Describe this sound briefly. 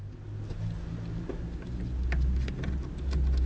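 A 10 mm bolt being threaded in by gloved hand.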